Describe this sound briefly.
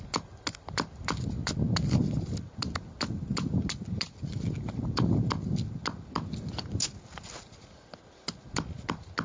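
Small hatchet chopping a thin stick against a wooden block.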